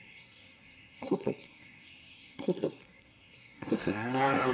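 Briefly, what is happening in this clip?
Cow mooing.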